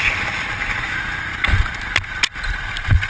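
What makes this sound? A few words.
dirt bike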